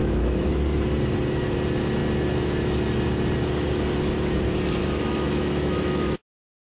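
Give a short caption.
An engine running steadily at a constant pitch, starting and cutting off abruptly.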